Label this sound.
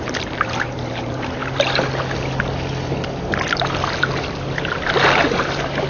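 kayak paddle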